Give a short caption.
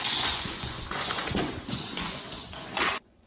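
A small plastic bottle being batted and skidded across a laminate floor by playing Persian cats.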